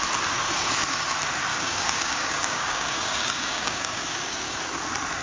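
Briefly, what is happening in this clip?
N gauge model trains running on track: a steady high-pitched rushing of wheels and motors with many small clicks at the rail joints.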